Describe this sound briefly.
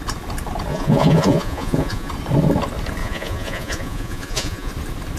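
Black & Decker drip coffee maker brewing: hot water sputtering and dripping into the glass carafe in a steady crackle.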